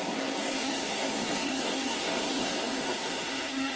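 Grizzly G0602 bench lathe running at full spindle speed, its VFD-driven three-phase motor and headstock gears giving a steady whine of several tones over mechanical noise.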